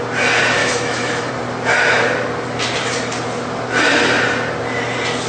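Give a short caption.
A woman's forceful breathing during kettlebell swings.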